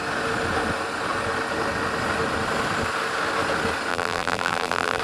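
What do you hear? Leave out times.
Motorcycle engine running steadily under way, a constant even tone over a rushing noise.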